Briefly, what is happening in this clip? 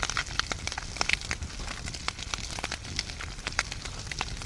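Campfire crackling with brisket sizzling in a frying pan.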